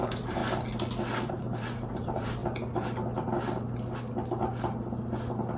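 Close-up chewing of a mouthful of crunchy cereal in milk: a quick, irregular run of small crunches over a steady low hum.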